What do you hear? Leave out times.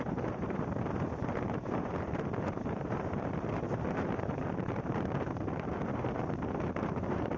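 Moving passenger express train heard from on board.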